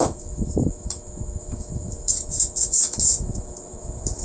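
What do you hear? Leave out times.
Desoldering work on a CRT TV circuit board: a few sharp clicks and taps.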